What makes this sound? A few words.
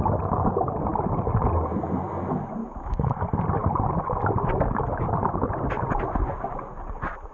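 underwater water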